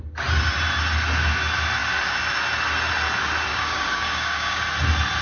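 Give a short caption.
Cordless drill running steadily under load with a constant whine, driving the motorcycle loading ramp's tilt mechanism as the ramp lowers.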